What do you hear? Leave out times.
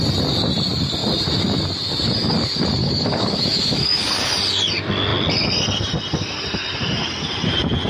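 Daihatsu Gran Max pickup's exhaust fitted with a homemade 'suos' whistle tip, made from bicycle headset cups, giving a loud jet-like hiss with a high whistle over the engine. The whistle's pitch follows the revs.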